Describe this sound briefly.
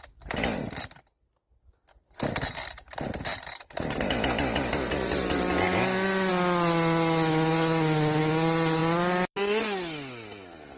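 Two-stroke chainsaw bucking a birch log, running at a steady high throttle as the chain cuts through the wood.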